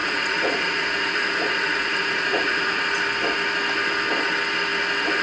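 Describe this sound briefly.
Large-scale garden-railway model train running past: the geared electric motors of the model locomotives give a steady whine of several pitches.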